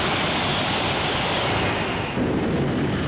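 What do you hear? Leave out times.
Shinkansen bullet trains passing at speed: a loud, continuous rush of air and wheel noise.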